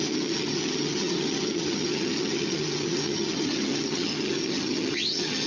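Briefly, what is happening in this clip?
Cabin noise of a C-130T Hercules's four Allison T56 turboprop engines.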